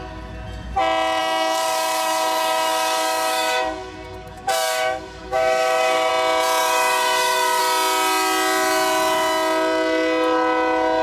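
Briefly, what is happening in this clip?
Diesel locomotive air horn sounding the grade-crossing pattern: two long blasts, a short one.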